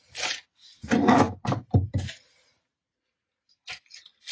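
Kitchen handling noises: dull thumps and rustling as a plastic zip-top bag and a handheld lemon squeezer are handled, then a few short clicks near the end as the lemon is pressed.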